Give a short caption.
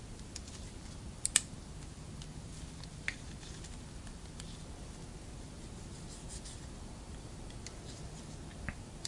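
Hands handling an action figure and its packaging: faint rustling and scratching with scattered small clicks and taps.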